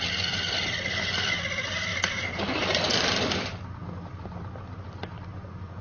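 Motorized toy train's small motor and gears running, getting louder just before it cuts off about three and a half seconds in; a few faint clicks follow.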